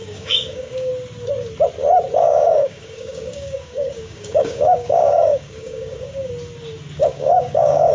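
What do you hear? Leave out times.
Spotted dove cooing in repeated phrases without pause, the throaty challenge call used to bait a rival male.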